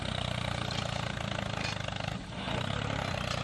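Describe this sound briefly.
Tractor engine running steadily with a low, even throb, its level dipping briefly a few times.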